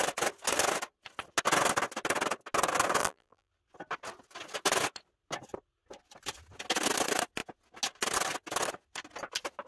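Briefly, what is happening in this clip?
Sheet-metal work on a rusted steel pickup tailgate.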